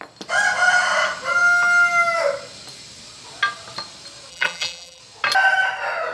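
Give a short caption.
A rooster crowing.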